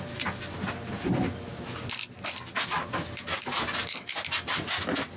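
Small clicks and rustles from handling a stepper motor's lead wires and a plastic connector, coming thickest in the second half.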